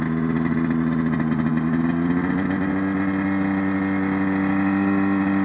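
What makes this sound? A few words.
helicopter engine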